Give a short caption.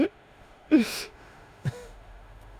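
A few short non-word sounds from a man's voice.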